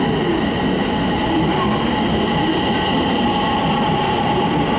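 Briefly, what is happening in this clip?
JR West 225 series electric train accelerating away from the platform.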